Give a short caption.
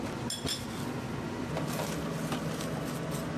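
Kitchen clatter of metal utensils clinking against cookware, a few sharp clinks over a steady low hum.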